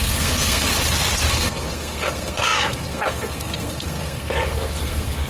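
Pasta with sauce sizzling in a grill pan on a portable tabletop grill as it is stirred with tongs. The sizzle is strongest for about the first second and a half, then settles to a softer hiss with a few short, sharper sounds over it.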